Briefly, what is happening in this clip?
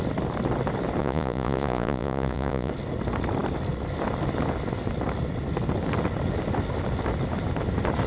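Wind buffeting the microphone of a Cycliq Fly12 CE camera-light on a road bike moving at about 35–40 km/h.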